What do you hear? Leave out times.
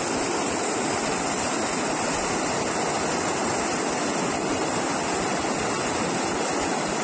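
Canal water rushing through a narrow concrete sluice gap and falling into a pool of churning white water: a steady, unbroken rush.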